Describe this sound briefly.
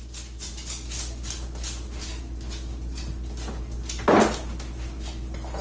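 A metal spoon and dishes clinking and clattering on a kitchen counter.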